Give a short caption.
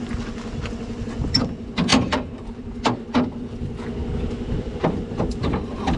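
Shaktiman (licence-built MAN 415) military truck's diesel engine idling steadily soon after a cold start, after years of standing.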